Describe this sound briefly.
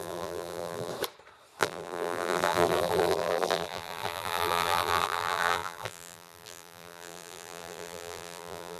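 Skateboard wheels rolling over paving, swelling and fading in two long passes, with a few sharp clacks of the board.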